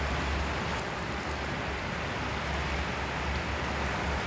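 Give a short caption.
A river running high with spring runoff: a steady, loud rush of water.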